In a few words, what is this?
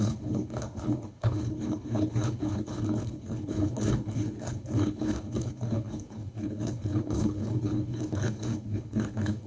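comb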